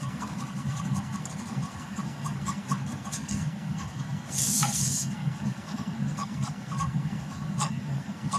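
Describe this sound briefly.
Fine-tip ink pen scratching and tapping on paper in many short strokes.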